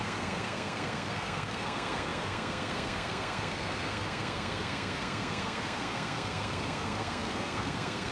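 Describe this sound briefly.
Waterfall cascading over limestone ledges into a pool: a steady rush of falling water.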